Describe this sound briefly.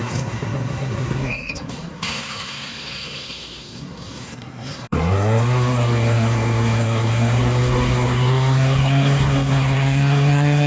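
A run of separate machine clips. First a lathe cuts and drills a white rod with a scraping hiss.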